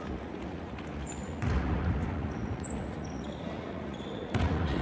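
A basketball bouncing on the hardwood floor of a large sports hall: two hard bounces about three seconds apart, each leaving a low echo. A few short high sneaker squeaks come between them.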